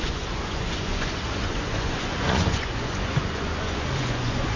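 Steady low outdoor rumble of wind buffeting the microphone over street noise, with a brief louder patch about halfway and a single sharp knock shortly after.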